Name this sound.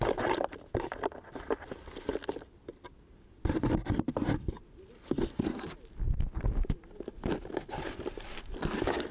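grass rustling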